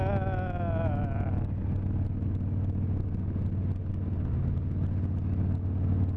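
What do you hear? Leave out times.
Harley-Davidson touring motorcycle's V-twin engine running steadily at highway cruising speed, with wind and road noise.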